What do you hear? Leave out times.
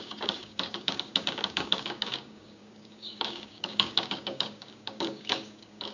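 Spoon stirring mayonnaise into water in a plastic cup. It starts with a few single taps.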